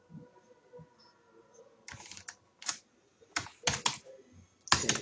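Computer keyboard being typed on in short bursts of a few keystrokes each, starting about two seconds in.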